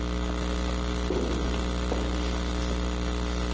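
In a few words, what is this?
mains hum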